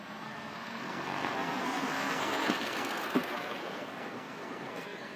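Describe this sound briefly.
Class 119 two-car diesel multiple unit passing close by and pulling away.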